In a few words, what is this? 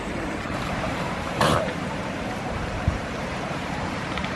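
surf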